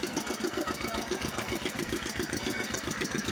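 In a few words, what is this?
engine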